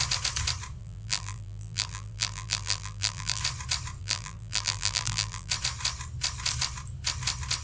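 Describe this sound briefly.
Computer keyboard typing: fast, steady keystrokes at about 50 words a minute, with a few short pauses between runs.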